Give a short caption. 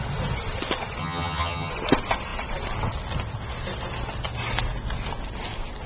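Riding noise from a bicycle on a rough road, recorded on a handheld camera: a steady rumble with wind buffeting the microphone and scattered rattles and knocks.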